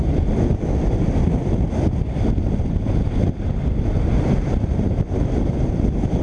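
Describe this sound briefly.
Steady rush of wind over the microphone of a camera on a moving motorcycle, with the motorcycle's running noise mixed in. It is a loud, even roar, heaviest in the low end, that carries on without a break.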